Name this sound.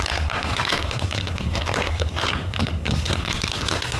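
plastic packaging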